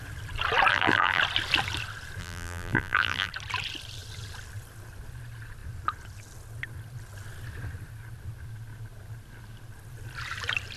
Kolka, Latvia, calm bay waters
calm Riga's bay waters listened through hydrophone